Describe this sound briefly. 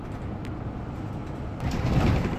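Mercedes-Benz Citaro K C2 city bus under way, heard from inside near the front: a steady engine and road rumble.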